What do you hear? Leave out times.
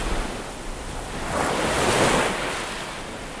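Ocean surf: a dense, rushing wash of breaking waves.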